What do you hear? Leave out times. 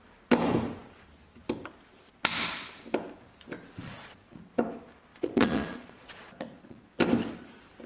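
Small steel coil springs and metal parts being handled and fitted into a large steel gear on a Vespa GS150 gear cluster, giving a dozen or so irregular metallic clinks and knocks with a short ring.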